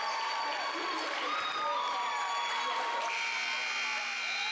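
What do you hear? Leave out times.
A basketball bouncing on a gym floor under shouting and cheering from a high school crowd.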